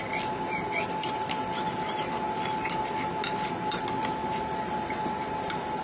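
Knife blade run around the inside of a ceramic ramekin to loosen a baked soufflé: faint scraping with scattered light clicks of metal on ceramic, over a faint steady hum.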